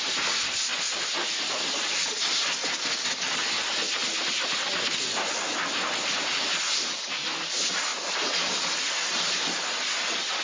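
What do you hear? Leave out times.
Compressed-air blow gun hissing loudly and steadily as it blows sawdust off a person's clothes.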